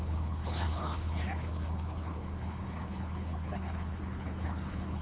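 A steady low mechanical hum runs throughout, with faint distant voices about half a second in.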